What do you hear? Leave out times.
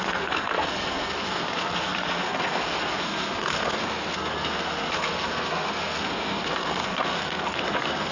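Rain drumming on a moving kei van's windshield and body, heard from inside the cabin, over steady tyre hiss on the wet road and a low engine hum, with a few sharper ticks scattered through.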